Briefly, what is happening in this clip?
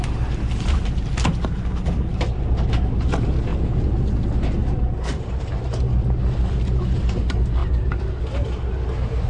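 A fishing boat's motor running steadily as a low, even drone. Scattered sharp knocks and clicks of work on the deck sound over it.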